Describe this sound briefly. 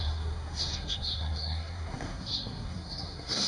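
Small songbirds chirping: short, high calls repeated over and over from the trees.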